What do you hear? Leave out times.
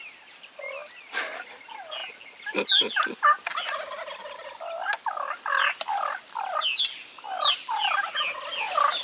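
Wild turkeys calling.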